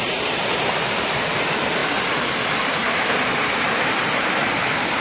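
Waterfall pouring down a sloping rock face into a shallow pool: a steady, unbroken rushing hiss.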